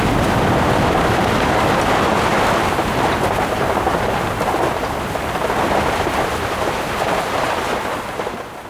pluie-grenier
Rain on the roof of my attic
Pluis sur les tuiles de mon grenier
pluie, storm, attic